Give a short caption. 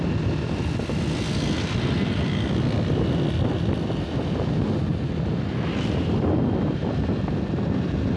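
Honda single-cylinder motorcycle engine running under way.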